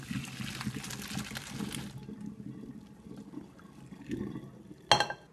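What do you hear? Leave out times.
Pasta water poured from a saucepan through a colander into a stainless steel sink.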